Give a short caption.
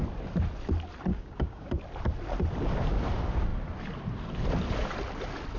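Water rushing along a sailboat's hull under way, with wind on the microphone.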